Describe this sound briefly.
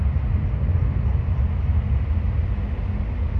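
Loud deep rumble of a jet airliner's engines, starting suddenly after a moment of silence.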